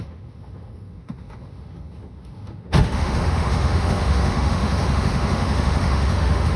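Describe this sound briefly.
Two short clicks.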